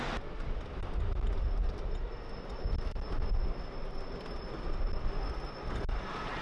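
Ride-on miniature railway train running along the track, heard from a passenger carriage: an uneven low rumble with a faint steady high-pitched whine over it.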